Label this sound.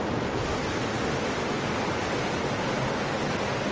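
stream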